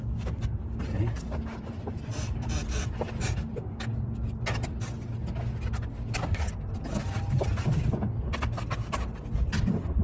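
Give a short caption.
Foam and plastic packaging rustling and scraping as a new electric bike is unwrapped, with scattered knocks and clicks.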